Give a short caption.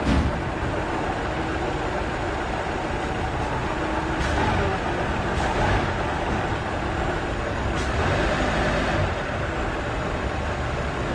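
Volvo S80 3.2-litre inline-six engine idling with a coarse, chunky grinding rattle and a few sharper knocks: the engine is shaking on a broken engine mount.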